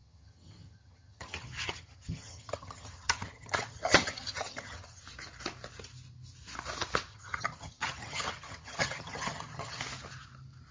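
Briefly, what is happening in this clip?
Papery rustling, scraping and crinkling as a small cardboard box for a bicycle headset is opened and its contents pulled out.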